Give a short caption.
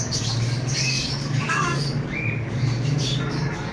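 Domestic poultry (hens and a goose) calling.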